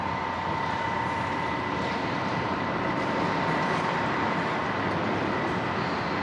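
Train running on the tracks: a steady rumbling noise with a thin steady whine over it, growing a little louder toward the middle.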